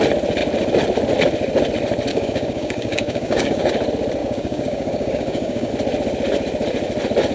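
Motorcycle engine running steadily at low revs as the bike crawls over a rocky dirt track, with scattered sharp clicks and knocks on top of it.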